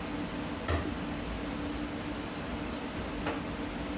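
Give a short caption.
Scattered metallic clanks and rattles from a wire breading basket knocking against a stainless-steel breading table over a steady kitchen hum.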